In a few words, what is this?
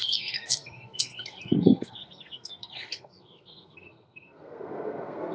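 birds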